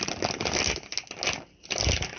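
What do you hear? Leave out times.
Clear plastic parts bags crinkling and rustling as they are handled.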